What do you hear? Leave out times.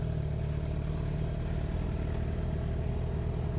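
Sport motorcycle engine running at low, steady revs as the bike rolls slowly.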